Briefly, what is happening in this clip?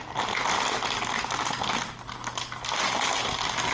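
Clear plastic bag crinkling and rustling in irregular bursts as it is pulled off a filament spool and crumpled up in the hand.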